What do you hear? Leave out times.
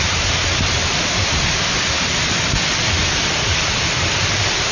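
Small waterfall pouring over rock into a pool: a steady, even rush of falling and splashing water.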